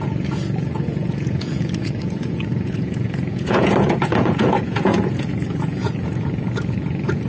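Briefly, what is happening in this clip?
Small fishing boat's engine running with a steady low hum.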